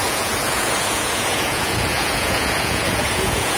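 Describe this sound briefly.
Steady rush of water from a mountain stream and waterfall, an even, unbroken noise.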